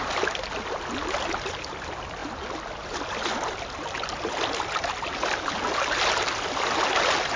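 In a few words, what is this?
lake water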